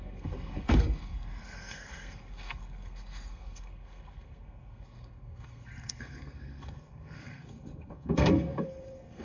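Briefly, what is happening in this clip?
Minivan door and hood hardware: a clunk as the hood release is pulled.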